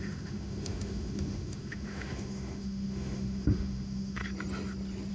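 Dry rub being shaken from a plastic cup and pressed onto a raw steak on a wooden cutting board: faint pattering and handling, with one short sharp tap a little under three and a half seconds in, over a steady low hum.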